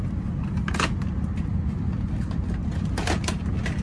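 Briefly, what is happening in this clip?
Scattered sharp metallic clicks and clinks of license-plate screws, washers and a screwdriver being handled against a plate and bumper. They come over a steady low engine hum.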